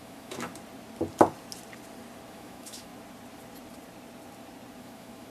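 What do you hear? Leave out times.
Light handling on a wooden workbench: a small click.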